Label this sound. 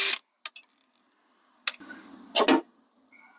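power tool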